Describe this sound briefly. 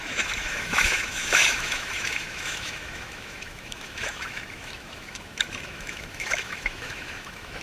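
Small sea waves washing and sloshing around the microphone at the water's surface.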